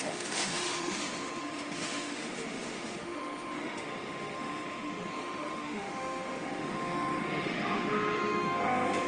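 Automatic car wash heard from inside the car: spinning cloth brushes slapping the windows and water spraying, over a steady machine whine. The spray grows louder and hissier from about three-quarters of the way in.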